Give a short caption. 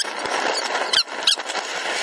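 Steel wheels of a 7.5-inch gauge miniature train squealing, with sharp clicks over rail joints and switch points.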